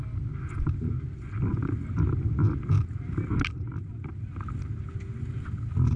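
Steady low wind-and-water noise from a foiling windsurf board riding over choppy water, broken by scattered short knocks and clicks. It drops off sharply about a second before the end.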